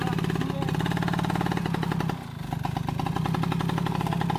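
Engine of a stripped-down log-hauling motorcycle running steadily, with two heavy logs strapped along its sides. It dips briefly about halfway through, then picks up again.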